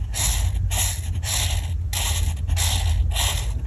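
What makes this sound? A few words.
marker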